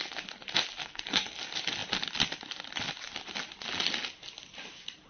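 Clear plastic and paper packaging crinkling and rustling in the hands as a necklace is unwrapped from it, in irregular bursts that fade out near the end.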